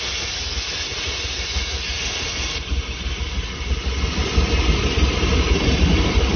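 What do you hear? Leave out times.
Steam locomotive running, heard from inside its cab: a steady low rumble and clatter with steam hissing.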